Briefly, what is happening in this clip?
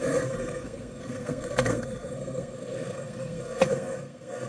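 Sailboat sheet winches clicking and clattering as the crew grind and trim.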